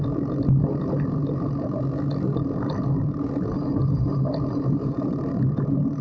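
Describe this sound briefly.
Motorcycle engine running steadily under load while climbing a steep track.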